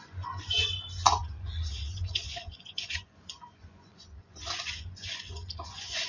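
Thin-sliced potatoes being mixed by hand into a thick spiced gram-flour and cornflour batter: wet squishing and rustling in short, irregular bursts, with one light clink about a second in.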